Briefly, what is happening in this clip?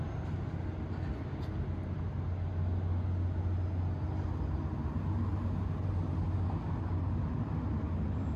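City street traffic.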